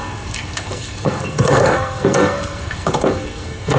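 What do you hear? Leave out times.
Metal utensils knocking against the wall of a stainless steel mash tun.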